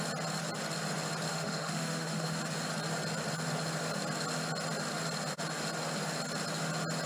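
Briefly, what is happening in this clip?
Homemade metal lathe running steadily, spinning a cast iron pulley while a boring tool opens up its bore.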